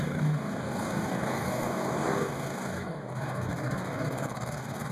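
Demolition derby cars' engines running as the cars drive around the arena, a steady mix of engine noise.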